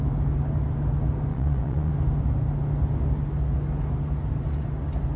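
Steady road noise inside a car's cabin while driving at highway speed, with a low steady hum.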